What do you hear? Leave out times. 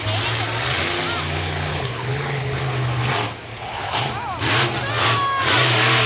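Gunslinger monster truck's supercharged V8 revving up and down through a freestyle run.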